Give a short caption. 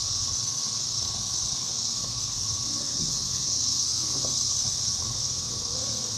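A steady high-pitched hiss that never changes, with a fainter steady tone beneath it and a low rumble.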